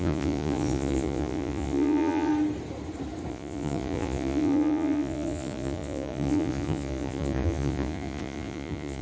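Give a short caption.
Train horn sounding four short blasts.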